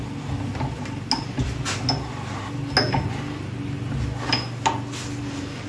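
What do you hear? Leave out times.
Scattered faint clicks and light metallic taps, a few with a short high ping, as a wood lathe's tailstock is wound in and locked to hold a wooden blank between centres.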